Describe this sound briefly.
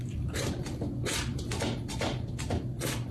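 Mouth eating sounds.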